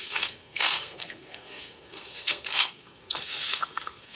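A string of irregular crackling and rustling clicks, loudest about a second in and near the end, over a steady high insect drone.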